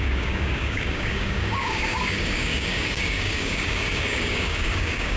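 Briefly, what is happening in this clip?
Steady rumbling background noise.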